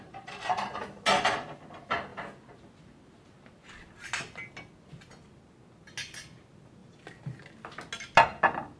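Dishes and cutlery clattering as they are handled, in several short bursts of knocks and clinks, the loudest near the end.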